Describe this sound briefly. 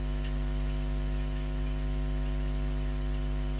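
Steady low electrical mains hum with a faint hiss, the background noise of the microphone line.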